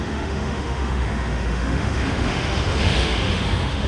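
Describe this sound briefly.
A van drives up and passes close by over steady street traffic.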